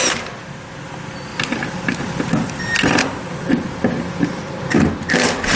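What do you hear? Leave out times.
Cordless drill backing out the Phillips-head tail light screws.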